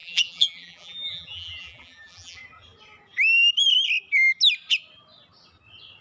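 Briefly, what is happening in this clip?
Male Oriental magpie-robin singing.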